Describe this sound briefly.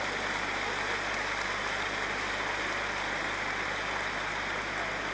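Large theatre audience applauding.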